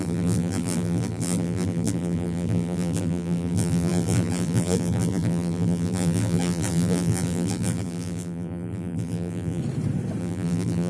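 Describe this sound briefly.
Car driving along snow-packed streets, heard from inside the cabin: a steady low rumble of engine and tyres.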